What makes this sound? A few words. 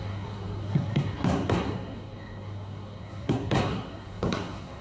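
hand tools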